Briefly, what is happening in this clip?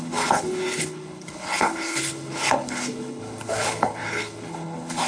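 Chef's knife cutting peeled potatoes on a bamboo cutting board.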